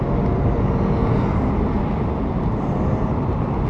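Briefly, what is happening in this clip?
City street traffic.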